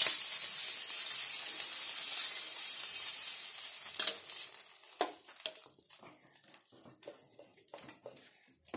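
Oil-and-water mixture sizzling on a hot dosa tawa as it is wiped across the pan with a cloth, the hiss dying away over the first few seconds as the water boils off; then soft clicks and taps of the spatula and pan. This wiping readies the tawa before the dosa batter goes on.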